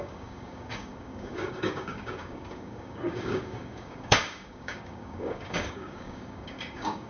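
Kitchen handling noises: short knocks and clicks of things being moved about at a counter, with one sharp, loud click a little past halfway. Near the end a dishwasher door is pulled open.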